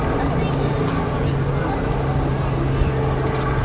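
A steady low hum runs throughout, with people talking indistinctly in the background.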